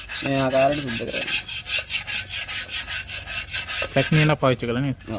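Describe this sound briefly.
A screwdriver blade scraping built-up carbon from inside the steel silencer (muffler) pipe of a two-stroke three-wheeler, in quick repeated strokes with a couple of short pauses.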